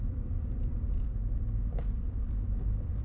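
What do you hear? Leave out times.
Car driving along a town road, heard from inside the cabin: a steady low rumble of tyres and engine.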